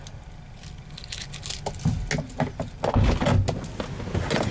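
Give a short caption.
Keys jangling and clicking as the ignition key of a 2010 Hyundai H-1 van is turned off and pulled out. A few small clicks follow.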